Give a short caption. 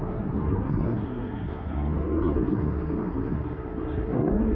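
Outdoor backyard ambience with a steady low rumble.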